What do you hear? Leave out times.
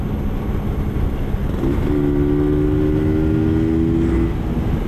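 Classic Vespa scooter's two-stroke single-cylinder engine running on the move, with a heavy rushing noise, starting after a moment of silence.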